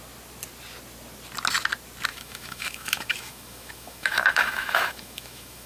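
Small metal watercolour tubes and their cardboard set box being handled: sharp clicks and short scraping rustles as a tube goes back into the box and another is pulled out. One small cluster comes about one and a half seconds in, and the loudest comes about four seconds in.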